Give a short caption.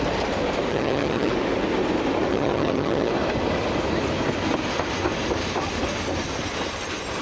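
Freight train cars rolling past close by: a steady noise of steel wheels on the rails, with a clickety-clack as the wheels cross the rail joints.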